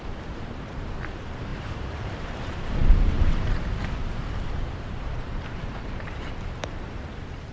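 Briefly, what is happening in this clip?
Rain falling steadily on garden foliage, an even hiss.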